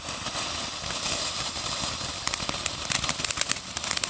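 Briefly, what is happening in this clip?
Consumer ground firework fountains spraying sparks: a steady hiss thick with dense crackling.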